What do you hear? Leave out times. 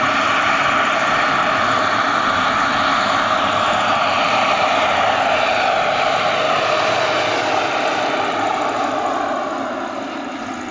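Turbine-powered scale Bell 429 GlobalRanger R/C helicopter in flight: a steady turbine whine over the noise of the turning rotors.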